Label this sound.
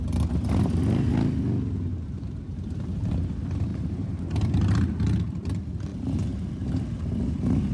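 motorcycle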